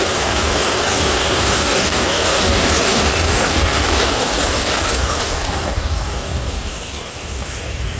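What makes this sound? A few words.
stream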